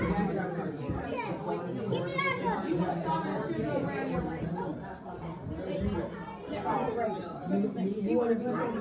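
Several people talking over one another at once, overlapping chatter with no single clear voice.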